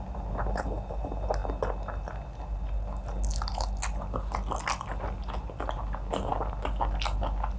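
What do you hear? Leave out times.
Close-miked chewing and eating of egusi soup with fufu, fish and meat: continuous chewing with many short, sharp mouth clicks.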